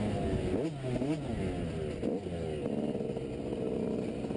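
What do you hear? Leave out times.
Yamaha YZ 125 single-cylinder two-stroke motocross engine at race pace, heard from onboard. It revs up hard again and again.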